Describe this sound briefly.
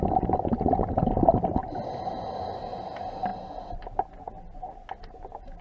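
Scuba diver breathing through a regulator, heard underwater.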